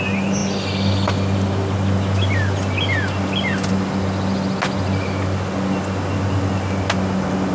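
Small songbirds chirping with short, mostly falling calls over a steady low hum, broken by three sharp clicks, the loudest about five seconds in.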